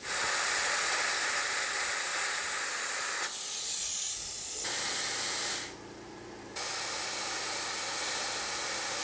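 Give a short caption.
Air plasma cutter cutting the steel ribs of a boat hull.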